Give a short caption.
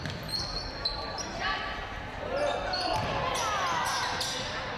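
Basketball being dribbled on a hardwood gym floor during live play, amid players, coaches and spectators calling out, all echoing in a large gymnasium.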